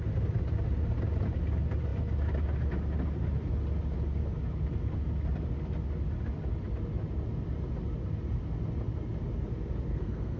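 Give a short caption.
Automatic car wash heard from inside the car's cabin: a loud, steady low rumble as the spinning brushes and spray work over the car.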